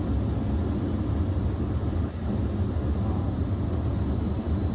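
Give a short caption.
Steady jet-airliner cabin noise heard from a seat by the wing: a loud, even rumble of engines and airflow.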